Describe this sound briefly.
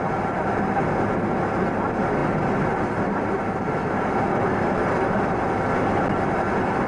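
Steady engine drone and road noise heard inside a truck cab cruising at highway speed.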